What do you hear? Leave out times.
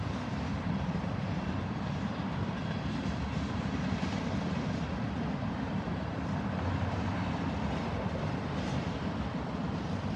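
Freight cars of a mixed freight train rolling past, a steady noise of steel wheels on rail.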